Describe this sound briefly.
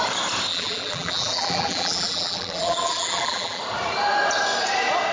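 Basketball game in a large, echoing gym: sneakers squeaking on the court, the ball bouncing, and players and spectators calling out.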